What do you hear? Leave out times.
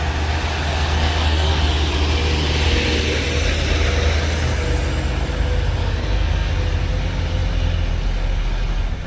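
Diesel truck engines labouring up a hill as heavy trucks pass.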